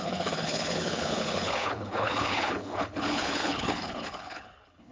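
Large hole saw on a power drill cutting through a plywood bulkhead: a continuous rasping cut that eases briefly twice, then stops about four and a half seconds in as the saw comes through.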